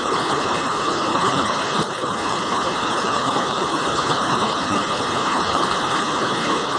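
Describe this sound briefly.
Fast-flowing brown floodwater rushing steadily: a loud, even roar of a river in spate with churning waves.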